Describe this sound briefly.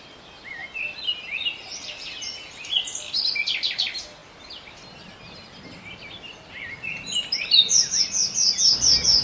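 Small birds chirping and singing, with short high calls and quick trills repeating throughout.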